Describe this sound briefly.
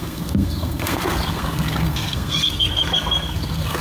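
Paddles dipping and swishing through calm water as canoes are paddled along a canal.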